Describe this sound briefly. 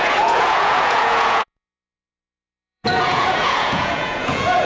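Basketball game sound in a gym: loud crowd noise with shouting, broken by two abrupt cuts to dead silence.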